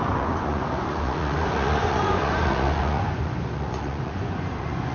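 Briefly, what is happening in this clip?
Steady road traffic noise from passing motor vehicles.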